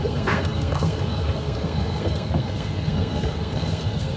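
Hands rubbing seasoning paste onto whole tilapia in a plastic basket: a few soft wet clicks, one sharper about half a second in, over a steady low background rumble.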